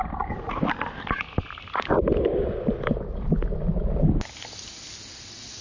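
Water sloshing and gurgling around a GoPro's waterproof housing as it dips below the creek surface, heard muffled with dull knocks and splashes. About four seconds in it cuts off abruptly to a faint steady hiss.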